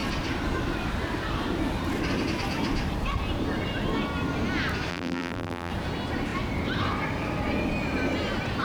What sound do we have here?
Soundscapes > Nature
Ambient park sounds recorded on a sunny Saturday evening in late spring.